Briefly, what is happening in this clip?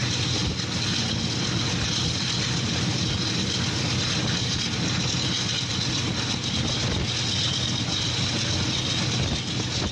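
Express passenger train running at speed, heard from an open carriage window: a steady rush of air and rumble of wheels on the track, with faint scattered clicks.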